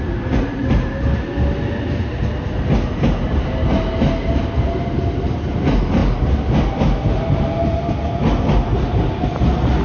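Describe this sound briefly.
A JR West 289 series electric limited express pulling out and passing close by, its wheels clacking over rail joints. A faint electric motor whine rises slowly in pitch as it gathers speed.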